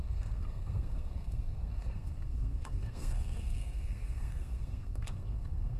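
A cast with a baitcasting reel: a sharp click, then the spool whirring as line pays out, its pitch falling as it slows, and a second sharp click about two seconds later. A steady low rumble of water and handling noise from the kayak underneath.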